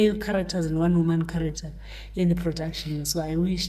Amakhosi Cultural Centre, Old Falls Rd, Bulawayo, Zimbabwe - this side and that side…
… Thembi continues pinpointing how she wants to re-stage and bring to life the inter-cultural clashes and fusions which the production portraits….
Thembi Ngwabi was trained as an actress at Amakhosi and also become a well-known bass guitarist during her career; now she’s training young people as the leader of the Amakhosi Performing Arts Academy APAA.
The complete interview with Thembi Ngwabi is archived at: